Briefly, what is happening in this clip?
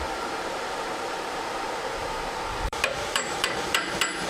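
Hammer tapping a new rear axle seal into the axle housing: scattered light taps.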